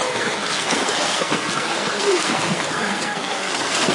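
Steady splashing and churning water from swimmers racing backstroke, with faint voices of onlookers in the background.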